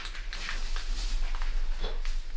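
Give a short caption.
Footsteps crunching and scuffing over debris and broken crockery on a floor, with scattered clicks and knocks.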